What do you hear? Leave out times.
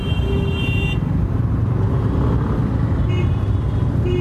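Congested street traffic heard from a scooter creeping through a jam: a steady engine and road rumble with vehicle horns honking.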